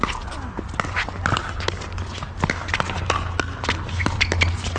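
Plastic pickleballs being struck with paddles: a string of sharp, irregular pops, from this court and the neighbouring courts, with shoes moving on the hard court surface.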